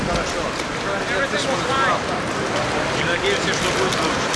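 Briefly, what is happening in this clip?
Indistinct chatter of several voices talking at once, with wind buffeting the microphone.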